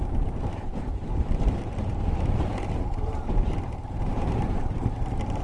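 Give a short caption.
Royal Enfield Himalayan 411's air-cooled single-cylinder engine running as the motorcycle rides slowly, a continuous loud, rough noise.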